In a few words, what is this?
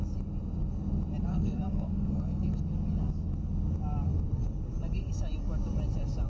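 car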